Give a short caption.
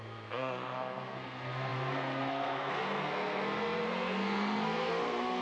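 Racing hatchbacks on a hillclimb course, their engines revving hard and dropping through gear changes and corners as several cars pass one after another. The engine note rises and falls again and again, broken by abrupt cuts between cars.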